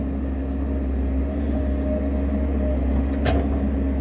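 XCMG XE135B hydraulic excavator's diesel engine running steadily as the arm and bucket swing, with one sharp clank about three and a half seconds in.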